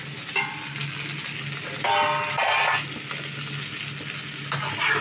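Potato and taro (kochu) pieces frying in oil in a kadai, sizzling, with a couple of short metallic rings and scrapes from the pan about half a second and two seconds in.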